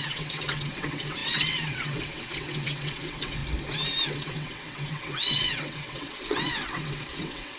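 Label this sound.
kitten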